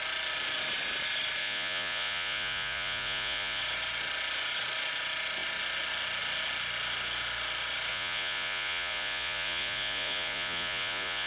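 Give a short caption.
Radio-controlled helicopter's motor and rotors running steadily as heard from a camera on board: a loud, buzzing whine whose pitch wavers slightly as it flies.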